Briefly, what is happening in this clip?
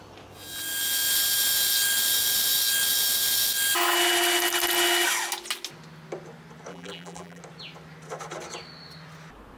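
Metal lathe turning a round metal part.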